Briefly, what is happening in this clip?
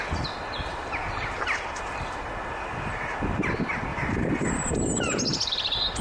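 European robin singing.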